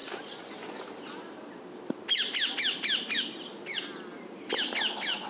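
Rose-ringed parakeets calling in quick runs of short calls, each falling in pitch: about six in a row halfway through, a few fainter ones after, and another short run near the end.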